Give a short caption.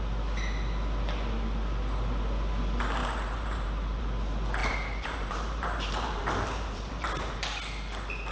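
Table tennis rallies.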